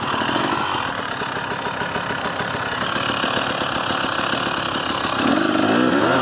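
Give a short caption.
KTM 300 EXC's two-stroke single-cylinder engine running under constantly changing throttle, with repeated short bursts of revs between steadier running.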